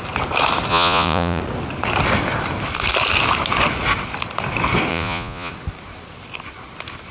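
Close rustling and crackling, with irregular clicks, for about five seconds, busiest around two and a half seconds in, then dying down to a low background.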